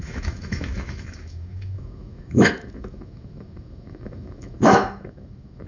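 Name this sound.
dog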